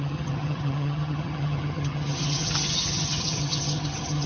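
Eggplant pieces sizzling in hot oil in a kadai, a dense hiss that starts suddenly about one and a half seconds in, over a low steady hum.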